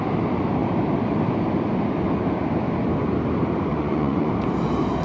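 Loud, steady roar of Pacific Ocean surf breaking on the beach.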